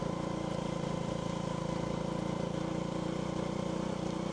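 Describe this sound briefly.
Steady machine drone at an unchanging pitch and level, running without a break.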